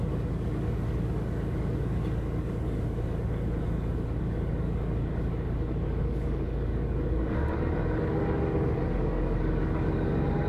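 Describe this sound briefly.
Setra S 315 UL bus with manual gearbox.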